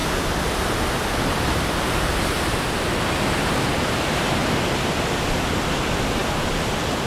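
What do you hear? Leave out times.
Tasman Sea surf breaking and churning.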